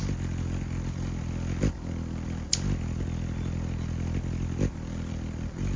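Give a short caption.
Hummingbird's wings humming as it hovers at a nectar feeder: a steady, low, engine-like drone.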